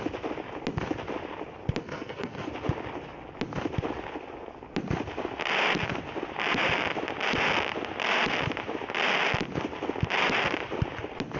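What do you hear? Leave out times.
A 48-shot consumer fireworks cake firing in steady succession.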